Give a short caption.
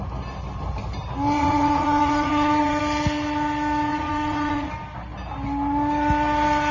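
Steam whistle of Strasburg Rail Road locomotive No. 382 blowing four blasts, long, long, short, long. This is the standard grade-crossing signal. Each blast is a single steady pitch that scoops up slightly as it starts, over a steady low rumble.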